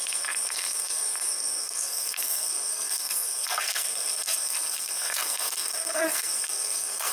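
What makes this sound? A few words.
insects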